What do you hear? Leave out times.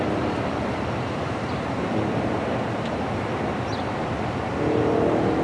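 Distant diesel locomotive horn, several notes sounding together as a chord.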